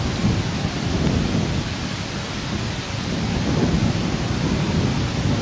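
Wind buffeting the nest camera's microphone: a gusting low rumble over a steady hiss.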